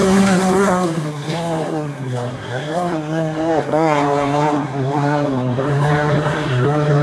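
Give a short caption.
Rally car engine driven hard, its pitch climbing under acceleration and falling back again and again as the driver works through the gears and lifts for corners.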